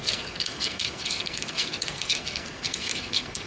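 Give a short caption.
Quick, light metallic clicks and rattles of a 10 mm wrench turning nuts off the bolts of the pump's metal suspension bracket.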